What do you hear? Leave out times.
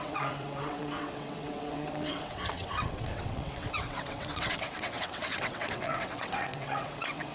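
14-week-old cocker spaniel puppies at play, giving short yips and whimpers now and then amid many small clicks and scuffles.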